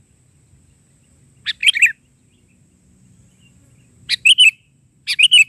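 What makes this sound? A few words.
bulbul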